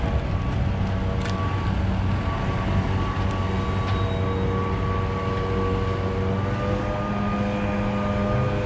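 Steady engine drone with a held tone that steps up slightly in pitch about six and a half seconds in.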